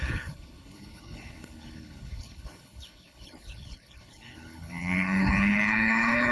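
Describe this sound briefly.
Cattle mooing.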